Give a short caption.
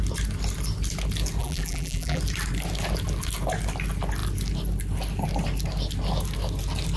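Maltipoo nibbling and chewing egg from fingertips: faint, irregular wet mouth clicks and smacks.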